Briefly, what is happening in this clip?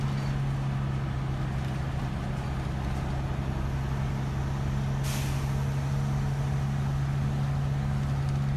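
Scania L94UB bus heard from inside the cabin.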